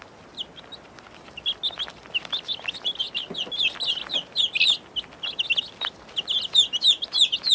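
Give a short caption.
Domestic chicken chick peeping, high and rapid, in quick continuous runs.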